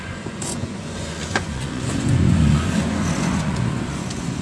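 Car engine running as the car creeps forward slowly, growing louder for a second or so around the middle. A single sharp loud thump near the end.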